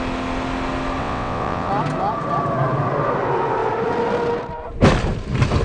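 Car driving hard on a loose dirt surface: engine running with the rush of tyres and gravel, and a sudden loud burst of noise about four and a half seconds in.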